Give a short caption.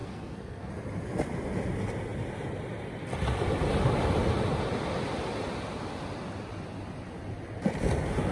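Small surf breaking and washing up a shelly beach.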